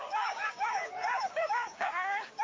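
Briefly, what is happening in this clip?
A team of harnessed Siberian huskies barking and yipping all at once in a dense, unbroken chorus.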